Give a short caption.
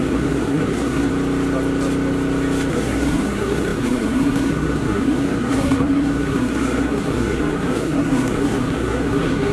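An engine running at a constant speed: a steady hum made of several even tones.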